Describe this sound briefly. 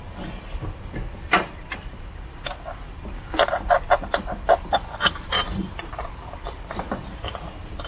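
Small metal clinks and clicks of an MGB's oil filter housing bolt (19 mm) being worked by hand to get its thread to catch.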